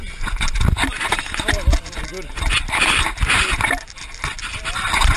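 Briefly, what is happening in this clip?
Excited, unintelligible shouting from several people.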